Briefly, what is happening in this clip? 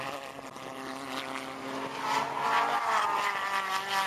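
Small historic racing saloon cars' engines revving hard as they lap the circuit one after another.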